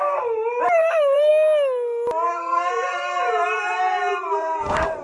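Two Siberian huskies howling together in long, wavering howls, their voices overlapping at different pitches. The howling stops about four and a half seconds in, followed by a short noisy burst.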